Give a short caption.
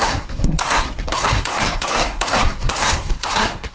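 Pistol shots fired in quick strings, each hit answered by the ringing clang of a steel plate target. Several strings follow one another with short pauses between them.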